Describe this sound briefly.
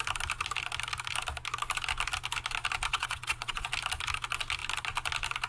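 Fast continuous typing on an Archon AK87 hot-swap mechanical keyboard fitted with Tealios V2 linear switches that are not yet lubricated. The keystrokes run as a dense clatter.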